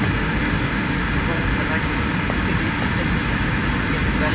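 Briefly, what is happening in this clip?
Airliner cabin noise during a low approach: a steady rumble of engines and airflow.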